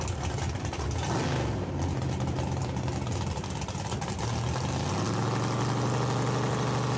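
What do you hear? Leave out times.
Chevrolet Malibu drag car's engine idling at the starting line.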